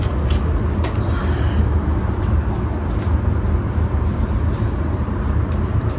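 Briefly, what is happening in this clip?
Scattered light clicks and taps from hands handling a MacBook Air and its packaging, over a steady low rumble of distant city traffic.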